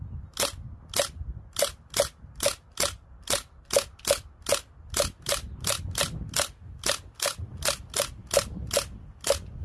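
Umarex MP40 CO2 BB gun firing a long string of sharp metallic shots, about two to three a second, starting about half a second in and continuing without a break.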